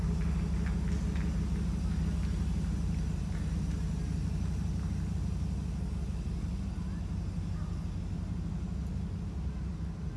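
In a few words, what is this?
car engine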